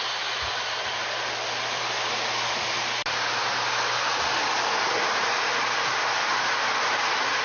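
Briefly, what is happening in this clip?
Lionel 2056 Hudson-type O gauge steam locomotive and passenger cars running on three-rail track: a steady rolling hiss from the motor and wheels over a low hum. The level dips and rises a few times as the train comes and goes past.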